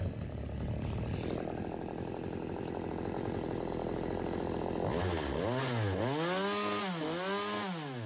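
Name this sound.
chainsaw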